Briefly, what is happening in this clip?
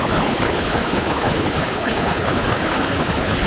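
Fast mountain river rushing over rocks: a steady, dense roar of white water.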